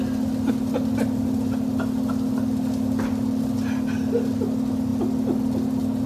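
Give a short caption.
Food sizzling in a pan on the stove and being stirred, with scattered crackles over a steady low hum.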